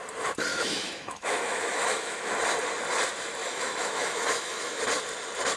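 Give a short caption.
Sound-equipped HO scale three-truck Shay locomotive model.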